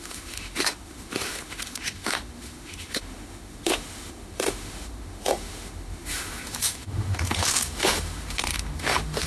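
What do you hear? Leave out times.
Fingers pressing and squishing slime, with sharp popping and crackling clicks as trapped air bubbles in the slime burst.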